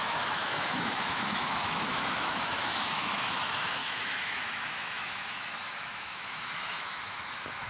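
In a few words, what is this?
rushing noise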